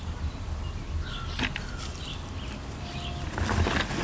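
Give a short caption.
Outdoor ambience.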